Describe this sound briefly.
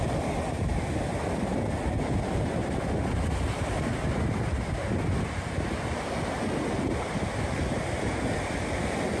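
Ocean surf breaking and washing up the sand at the waterline, a continuous hiss and rush of water.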